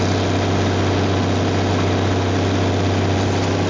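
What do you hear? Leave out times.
The diesel engine of a 1982 American LaFrance CTC garbage truck running.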